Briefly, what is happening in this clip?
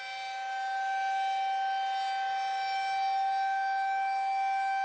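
Federal Signal 2001-130 single-phase electromechanical rotating siren sounding its steady Alert tone at close range, loud.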